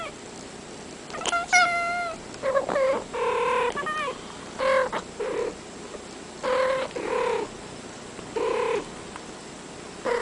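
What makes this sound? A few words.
cat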